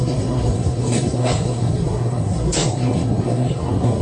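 A steady low machine hum with a few light, sharp clicks, the loudest about three seconds in.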